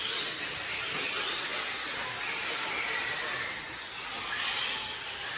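Several 1/8-scale electric RC buggies racing: their motors make high whines that rise and fall in pitch as the cars speed up and slow down, one rising sharply near the end, over a steady hiss.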